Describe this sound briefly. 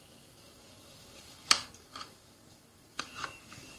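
Knife cutting through a tray of basbousa, semolina cake, and clicking against the metal baking tray: about eight sharp, separate clicks at irregular intervals.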